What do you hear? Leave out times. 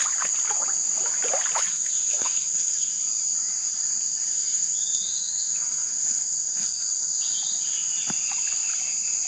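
Steady high-pitched drone of insects in flooded forest.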